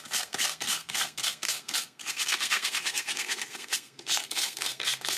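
Hand sanding pad rubbed quickly back and forth over the paper-covered edge of a wooden cutout, about five strokes a second with two brief pauses, sanding away the overhanging decoupage paper so it tears off along the edge.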